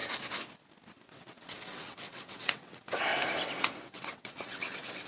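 A cleaning brush scrubbing the outside of a steel AK-47 bolt carrier to loosen built-up gunk, in several short spells of scratchy strokes with brief pauses between.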